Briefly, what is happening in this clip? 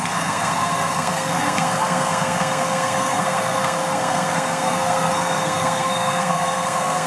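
Household vacuum cleaner running steadily, its motor giving a constant whine, as its hose nozzle sucks dust out of the sensors of an opened robot vacuum.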